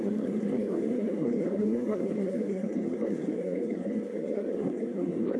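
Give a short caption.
A single-cylinder 125 cc motorcycle ridden at a steady pace: its engine drone is heard through heavy, steady wind noise on the onboard microphone.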